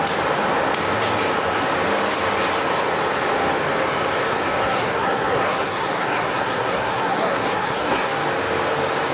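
Plywood factory machinery running: a steady, even mechanical noise with faint whining tones held under it.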